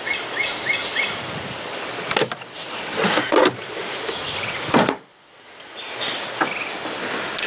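Outboard motor's engine cover being unlatched and lifted off: a sharp click about two seconds in, then clunks and rattles of the cover a second and two and a half seconds later.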